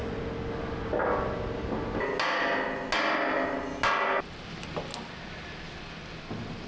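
A hammer drives a steel pivot pin into an excavator boom's hydraulic-cylinder mount: four metal-on-metal blows, the first softer, each followed by a short ring.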